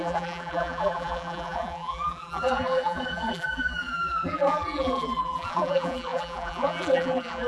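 Ambulance siren sounding one long wail: it rises about one and a half seconds in, holds, then slides slowly down, over the murmur of crowd voices.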